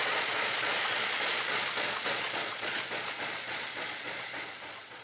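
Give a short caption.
Loaded coal cars of a freight train rolling past, with a steady clatter of wheels over the rail joints and a high rushing hiss.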